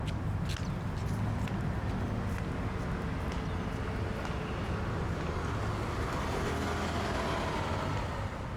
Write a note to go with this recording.
Traffic Sound, Zoom H4n + Rode NT4